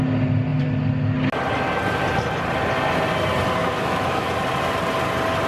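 Compact tractor engine running under load while driving a PTO rotary brush cutter through long grass, a steady mechanical drone. About a second in, the sound changes abruptly to a noisier running with higher steady whining tones.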